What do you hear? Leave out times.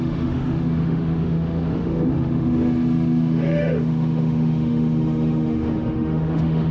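Outboard motor on a small flats skiff running under way.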